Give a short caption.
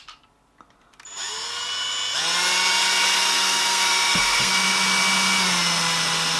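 Ryobi cordless drill driver running: a couple of faint clicks.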